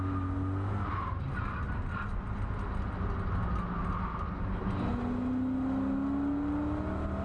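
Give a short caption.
BMW M3 E92 GT4's V8 engine heard from inside the cabin, its pitch climbing and dropping repeatedly as it revs and shifts while the car slides on cold tyres, with tyre squeal.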